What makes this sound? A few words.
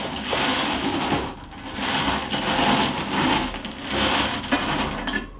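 bingo cage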